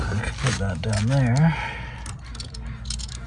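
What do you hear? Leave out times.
Scattered small clicks, rustles and scrapes of hands working a cable and its rubber grommet through a hole in a plywood panel, over a steady low hum.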